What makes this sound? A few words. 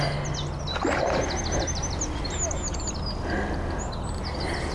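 bird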